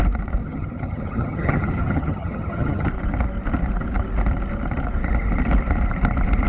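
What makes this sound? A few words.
RC car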